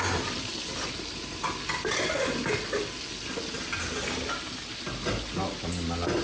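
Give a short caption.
Food sizzling in hot oil in a pan while it is stirred, with a utensil clicking and scraping against the pan now and then.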